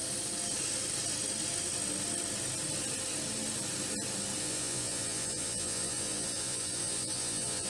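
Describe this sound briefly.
Steady whir of a 50 W Chinese CO2 laser cutter's fans and pumps running, with a thin high whine.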